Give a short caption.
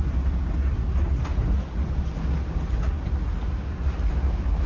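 Inside a moving city bus.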